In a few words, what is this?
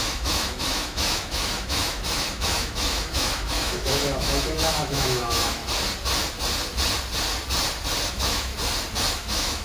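steam locomotive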